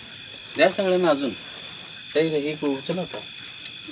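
Crickets chirping steadily in the background, with people talking in two short spells over them.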